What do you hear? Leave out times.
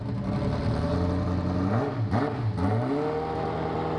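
Ferrari F40 LM's twin-turbo V8 revved hard again and again, the engine note climbing and dropping in quick blips.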